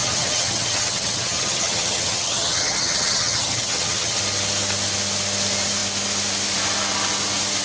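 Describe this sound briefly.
Water spray fire protection system on a power transformer, many nozzles spraying water onto the tank, giving a steady, even hiss. A steady low hum runs underneath.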